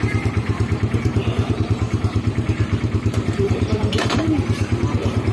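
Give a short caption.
Motorcycle engine idling with an even, rapid pulsing beat.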